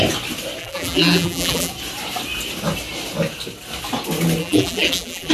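Pigs grunting in the pen, short separate grunts about once a second.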